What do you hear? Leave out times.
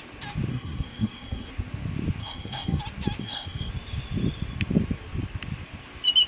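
Laysan albatross chick working dry needles and grass into its nest with its bill, with soft rustling, low thumps and two short runs of quick clicks.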